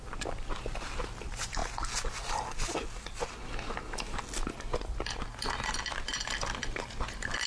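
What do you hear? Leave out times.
A person chewing and biting Australian lobster meat, close to the microphone: wet mouth sounds with irregular crunchy clicks.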